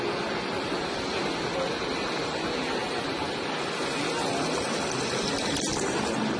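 Shop drilling machine running, its drill bit cutting a hole in a metal 1-2-3 block: a steady rushing noise, with a short sharp sound about five and a half seconds in.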